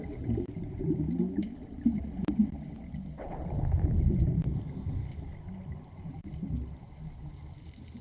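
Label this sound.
scuba bubbles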